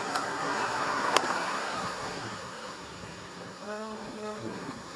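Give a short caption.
Sea surf breaking and washing up a sandy shore, a steady rush of waves.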